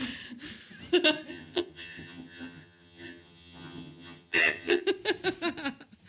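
A person laughing in two bursts: a short one about a second in, then a longer run of quick laughs from near five seconds.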